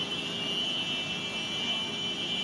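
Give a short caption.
Steady, continuous rushing rumble of tsunami floodwater pouring over a seawall and surging through the streets, with a steady high-pitched tone sounding above it.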